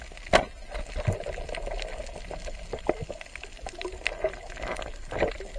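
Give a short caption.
Underwater ambience picked up by a camera underwater.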